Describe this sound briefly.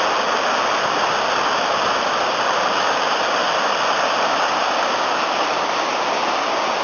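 River Afon Artro in spate after heavy rain, pouring over broad rapids: a loud, steady rush of white water.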